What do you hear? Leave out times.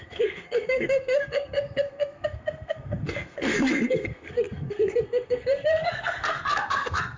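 A woman laughing hard and without a break, in rapid pulsing bursts.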